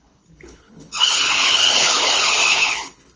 Sound effects > Vehicles
VEHSkid-Samsung Galaxy Smartphone, CU Tires, Screeching, Simulation, Hot Water Bottle Thru Tiles Nicholas Judy TDC
Tires screeching. Simulated using a hot water bottle sliding through tiles.
tires, brake, squeal, tyres, tire, screech, peel-out, Phone-recording, skid, tyre